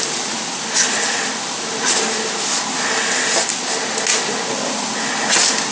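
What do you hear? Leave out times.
Felt-tip marker drawing on sketchbook paper: faint, short, irregular scratchy strokes and taps of the nib as small marks are inked in.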